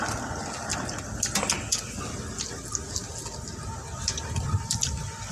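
Two people eating papaya salad by hand: quiet chewing and lip smacks with scattered sharp clicks as fingers pick through the salad on a metal tray.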